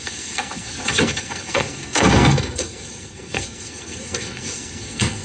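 A door closing with a thud about two seconds in, with a few light knocks and clicks before and after.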